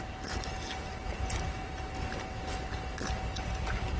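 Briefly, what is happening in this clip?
Scattered sharp metallic clicks and light scraping from a metal forceps being worked into a pumpkinseed sunfish's mouth to remove the hook.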